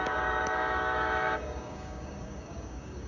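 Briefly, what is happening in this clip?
Locomotive air horn sounding a chord.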